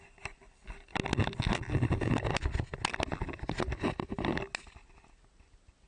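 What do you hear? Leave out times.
Dry grass and brush rustling and scraping against a body-worn camera as the wearer pushes through cover.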